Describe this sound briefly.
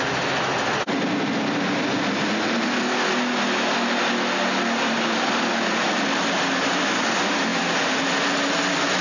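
Super stock pulling tractor engine running at full power and high, steady revs while pulling the sled.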